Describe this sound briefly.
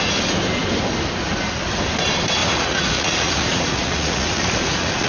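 Freight cars of a long mixed manifest train rolling past at close range.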